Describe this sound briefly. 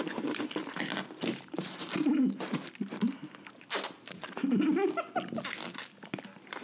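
Close-miked eating of jelly: jelly sucked and squeezed out of plastic jelly straws and cups, with chewing and plastic wrappers crinkling, a steady scatter of short clicks and crackles.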